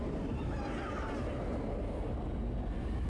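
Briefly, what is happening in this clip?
Nemesis Reborn, an inverted steel roller coaster, with its train rumbling along the track overhead.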